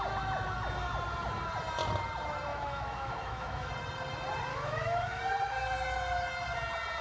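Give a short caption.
Several fire truck sirens sounding at once: a rapid yelp repeating throughout, overlaid with slow wails that rise and fall.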